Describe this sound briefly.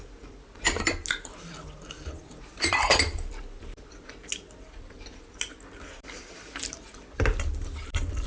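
Close-up eating sounds: fingers mixing rice against a plate, with chewing and wet mouth sounds. Several short, loud sharp sounds stand out over quieter rustling in between.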